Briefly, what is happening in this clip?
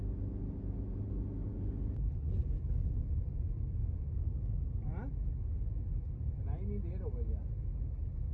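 Road noise heard from inside a moving car: a steady low rumble of engine and tyres.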